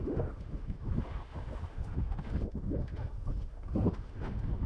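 Wind buffeting the microphone over choppy water lapping against a bass boat's hull, an uneven low rumble.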